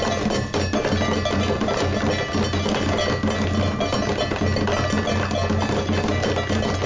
Rain as leaded falling petals (or an ancient sardinian shamanic ritual))
Province of Carbonia-Iglesias, Italy